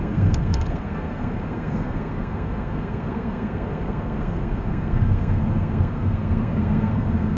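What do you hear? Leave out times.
Car driving through city traffic: a steady low rumble of engine and road noise, with a few brief faint clicks.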